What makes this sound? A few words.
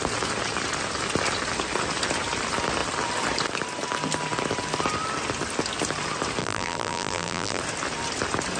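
rain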